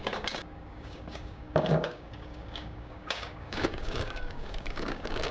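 A red plastic bag crinkling and rustling as hands open it out inside a steel pot, from about three and a half seconds in. Before that, a brief clatter and two sharp knocks in a quieter stretch.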